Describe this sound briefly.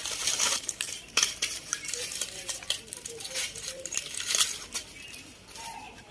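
Clear plastic bag and snack wrappers crinkling and rustling as baby monkeys rummage through them.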